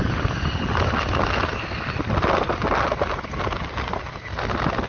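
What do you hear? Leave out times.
Wind buffeting the microphone in uneven gusts, over a steady low rumble.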